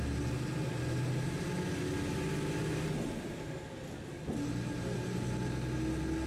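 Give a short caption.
Engine and road noise of a moving vehicle, heard from inside the cabin: a steady low hum over rumble.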